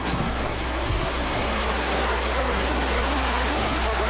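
River water rushing steadily over a rocky riffle, an even, unbroken noise.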